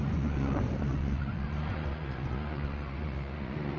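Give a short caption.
Steady low rumble of outdoor urban street noise, with faint voices in the background.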